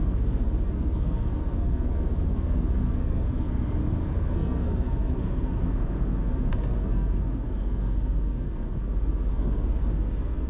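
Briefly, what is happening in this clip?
Steady road and engine noise of a car driving along a highway.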